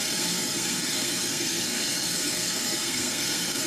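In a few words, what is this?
machine coolant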